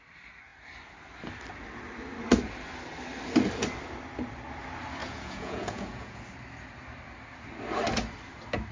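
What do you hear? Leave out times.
Motorhome kitchen cabinet door and drawers being shut and pulled open.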